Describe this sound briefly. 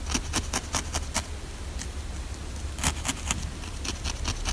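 Barbed felting needle stabbing repeatedly into a wool felt ball on a foam mat.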